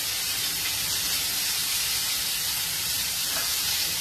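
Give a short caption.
Oil sizzling steadily in a frying pan on a gas burner.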